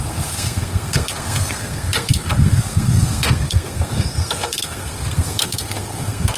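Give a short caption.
A hand ratchet and socket working on the camshaft bearing-cap bolts of an open engine.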